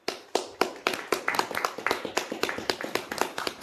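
A few people clapping in a small room, starting about a quarter second in with single claps, then quickening into uneven, overlapping applause.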